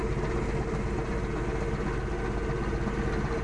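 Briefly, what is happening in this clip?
Steady, unchanging drone of a fishing boat's engine and deck machinery, with the longline hauler running as the line is fed into its bin.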